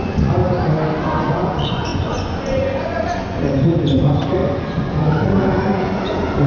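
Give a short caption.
Dodgeballs bouncing and thudding on a sports hall floor, with players' shouts and chatter throughout, all ringing in a large hall.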